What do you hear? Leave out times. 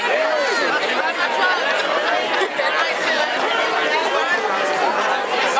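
A large crowd chattering: many voices talking over one another at once, with no single voice standing out.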